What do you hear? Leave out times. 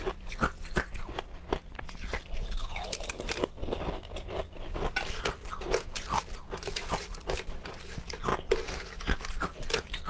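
Close-up crunching and chewing of ice chunks dusted with matcha powder: many small, irregular crunches, with a metal spoon moving through the ice in a steel bowl.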